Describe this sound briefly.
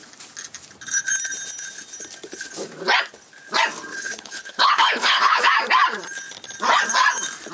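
Six-week-old rough collie puppies barking and yapping while they play-fight, in rapid strings of high, sharp yaps.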